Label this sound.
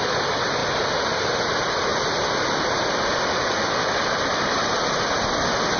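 stream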